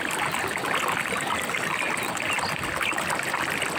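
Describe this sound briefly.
A babbling river running steadily: an even, continuous rush of flowing water.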